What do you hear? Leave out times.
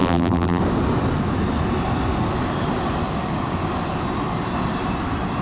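Florida East Coast freight train passing close by, its intermodal cars rolling past on the rails with a loud, steady noise.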